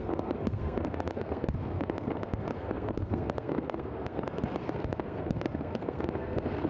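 Aerial fireworks display: a continuous barrage of shell bursts, many bangs a second, over a steady rumble and crackle.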